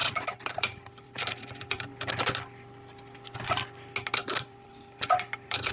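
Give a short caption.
Irregular light metallic clicks and taps as a Defa block heater element is fitted and threaded into the side of a Kubota V1505 diesel engine block.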